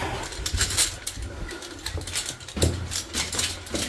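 Footsteps on loose rock and gravel in a narrow mine tunnel, several uneven steps in a row.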